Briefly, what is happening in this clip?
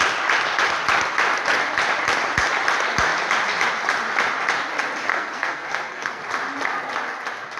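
A crowd applauding, the claps falling into a steady rhythm.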